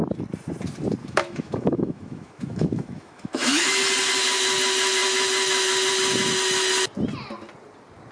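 Cordless drill spinning up and boring a drain hole through the oak head of a half wine barrel, running steadily for about three and a half seconds, then stopping and winding down. A few knocks and handling sounds come before it.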